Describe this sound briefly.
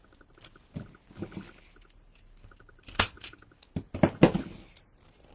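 Crafting handling noise: deco mesh and ribbon rustling, with scattered clicks and knocks as pliers and other hand tools are handled and set down on a cutting mat.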